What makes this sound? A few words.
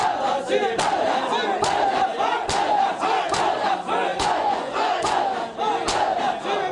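chest-beating crowd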